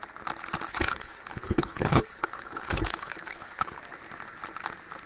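Waterfall water pouring and splashing onto the camera: a steady rushing hiss with many irregular cracks and knocks of water hitting the camera body, heaviest in a few clusters from about one to three seconds in.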